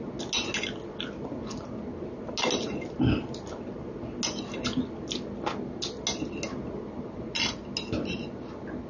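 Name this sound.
spoon and plate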